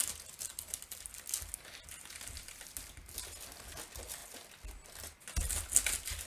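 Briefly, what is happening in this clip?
Thin plastic packaging crinkling and rustling as a rolled diamond-painting canvas is handled, with dull handling bumps.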